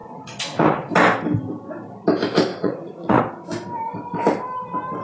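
A handful of short, sharp clicks and knocks as a plastic three-pin plug and a screwdriver are handled on a tabletop. A faint thin tone comes in over the last couple of seconds.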